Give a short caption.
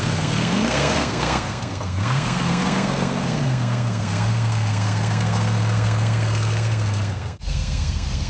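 Rock buggy engine idling and revving repeatedly as the buggy climbs rock ledges. The pitch rises and falls many times over a steady, loud engine note.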